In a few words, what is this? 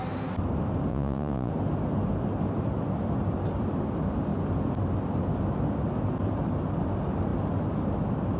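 rumble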